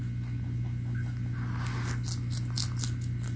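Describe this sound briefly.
Lop-eared rabbit chewing leafy greens.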